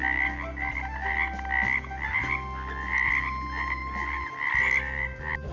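A toad calling: a high-pitched croak repeated about twice a second. Just before the end, a loud roar cuts in.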